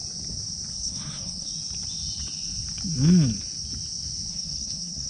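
Steady high-pitched insect chorus from the forest. A man gives one short hummed 'mmm' about two and a half seconds in, its pitch rising then falling.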